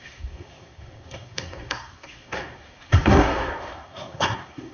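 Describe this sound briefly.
Footsteps and handling knocks from a phone carried by hand while walking.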